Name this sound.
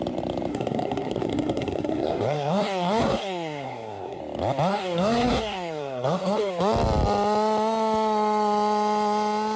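chainsaw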